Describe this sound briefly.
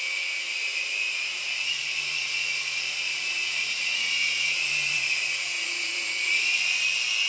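Small electric RC helicopter in flight: a steady high-pitched whine from its electric motor and spinning rotors, the pitch wavering up and down as it manoeuvres.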